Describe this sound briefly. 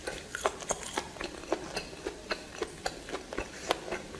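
A person biting and chewing steamed snake: a steady run of short, sharp crunches and mouth clicks.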